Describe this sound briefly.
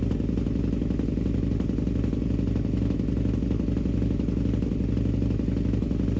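Husqvarna Nuda 900 R's parallel-twin engine running at a steady idle through an aftermarket MOA exhaust silencer.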